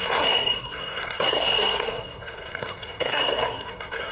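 Roasted makhana (fox nuts) tipped from a steel plate into a stainless-steel mixer-grinder jar in three pours, the light puffed seeds clattering against the steel with a faint metallic clink and ring.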